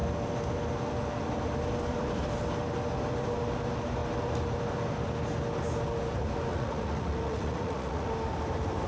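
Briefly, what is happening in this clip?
City bus under way, heard from inside: a steady engine and road rumble with a whine that slowly rises and falls in pitch as the bus speeds up and slows down.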